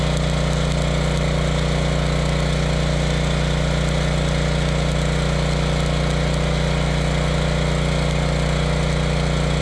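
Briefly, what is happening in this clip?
Stick-welding arc crackling and hissing steadily as a 3/32-inch 11018 low-hydrogen electrode burns at about 95 amps from a Hobart Stickmate stick welder. Under it, the steady engine hum of the Ridgid portable generator powering the welder.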